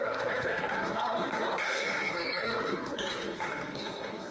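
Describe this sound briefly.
A basketball bouncing on a hardwood gym floor during live play, under the voices of spectators chatting, all echoing in a large gymnasium.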